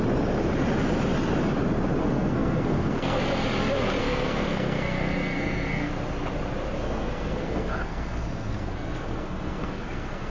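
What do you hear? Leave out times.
Police patrol vehicles and motorcycles running in slow street traffic: engine and road noise with voices in the background.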